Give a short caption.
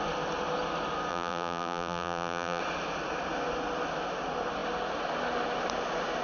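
Claas Jaguar 980 forage harvester chopping maize for silage, with the tractor running alongside: a loud, steady whirring machine noise with a few faint humming tones.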